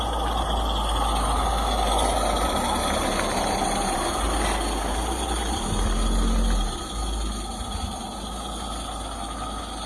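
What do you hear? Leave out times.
Small live-steam garden-railway locomotive running with its coaches: a steady hiss and running noise, with an irregular low rumble underneath.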